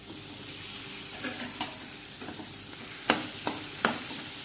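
Potatoes and onions in masala frying in a stainless steel kadai, a steady sizzle, as a spoon stirs them and clinks sharply against the pan about four times.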